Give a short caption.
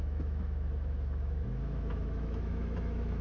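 Polaris RZR Pro XP side-by-side's engine running as it drives, its revs rising and falling several times with a steady low rumble.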